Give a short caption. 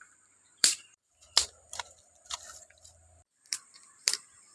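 Dry sticks and twigs snapping and knocking while a campfire is laid: about six sharp, irregular cracks.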